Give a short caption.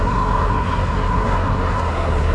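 Tractor engine running steadily under load, pulling a subsoiler through stubble, with a deep drone and a steady high whine over it.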